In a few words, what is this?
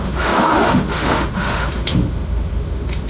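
light bar handling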